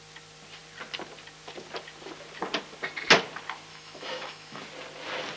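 Light footsteps crossing a floor, then a sharp click of a door's lock or latch about three seconds in, followed by softer noises of the door being opened.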